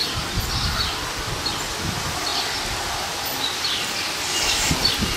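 Outdoor field ambience: wind buffeting the microphone in irregular low rumbles, with short, faint bird chirps coming every half second or so.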